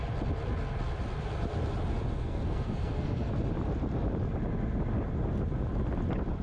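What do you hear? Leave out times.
Loud, steady wind rush on the microphone of a camera riding on a racing bicycle at race speed.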